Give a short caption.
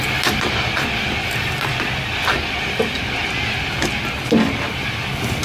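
Hand-tapping a set-screw hole in a pulley with a bar tap wrench: scattered sharp metallic clicks and clinks as the tap cuts and the wrench is turned and re-gripped.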